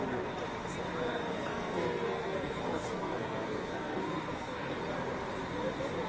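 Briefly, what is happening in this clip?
Indistinct voices talking steadily, unintelligible, with a faint steady hum underneath.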